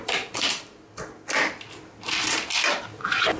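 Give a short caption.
Small metal magnetic balls clicking and snapping together as they are pulled apart and rearranged by hand, in irregular runs of sharp clicks and short rattles.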